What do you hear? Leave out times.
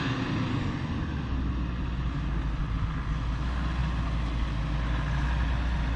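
Nissan Pathfinder R51 SUV's engine running steadily as it crawls through a muddy track and comes closer.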